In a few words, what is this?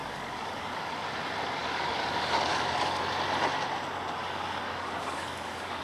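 outdoor ambience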